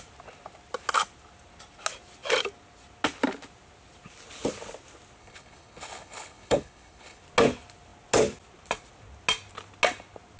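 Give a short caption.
Machete blade striking bamboo and wood: a string of sharp, irregularly spaced chopping knocks.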